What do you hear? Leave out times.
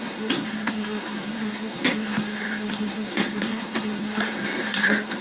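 A cat batting at and pouncing on a pair of in-ear headphones, making scattered light clicks and taps.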